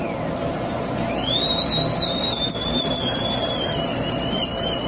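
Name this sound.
dental drill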